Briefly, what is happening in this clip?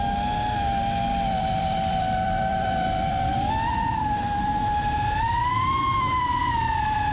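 Electric motors of an FPV racing quadcopter whining, heard from the camera mounted on the drone, with a rushing wind noise underneath.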